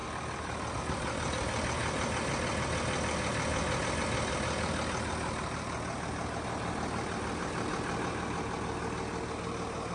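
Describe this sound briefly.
1994 Case IH 7220 Magnum tractor's six-cylinder turbo diesel running steadily, warmed up after about ten minutes of running, with a smooth, even hum.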